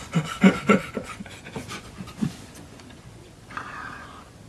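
A man laughing softly in short breathy chuckles, then taking a quiet sip from a glass near the end.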